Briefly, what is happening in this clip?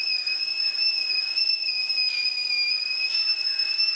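Stainless steel stovetop kettle whistling at the boil.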